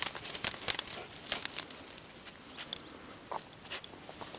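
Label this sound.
dog tag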